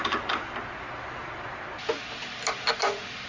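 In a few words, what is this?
nut and wrench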